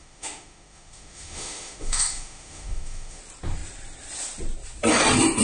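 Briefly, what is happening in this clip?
Close handling noises on a wooden floor.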